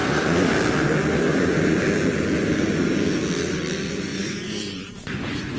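A pack of motocross bikes accelerating hard off the start gate, many engines at high revs together. The sound drops away suddenly just before five seconds in, then the engines carry on at a lower level.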